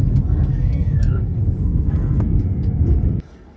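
Steady low rumble of an airliner's engines and airflow heard inside the passenger cabin, with faint voices over it. It cuts off abruptly near the end.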